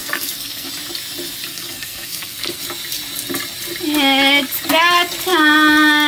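Kitchen faucet sprayer running water into the sink over a puppy being bathed. About four seconds in, a pitched vocal cry sounds three times, the last one drawn out for over a second.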